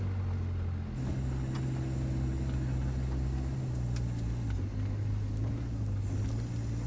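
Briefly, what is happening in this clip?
All-terrain vehicle engine running steadily under load, heard from inside the cab. Its pitch and tone jump abruptly several times as different stretches of driving are cut together.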